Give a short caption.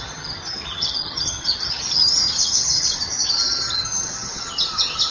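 Woodland songbird chorus: several small birds chirping and singing at once, overlapping, with a few fast trills.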